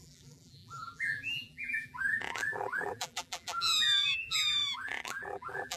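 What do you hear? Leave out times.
Common myna singing.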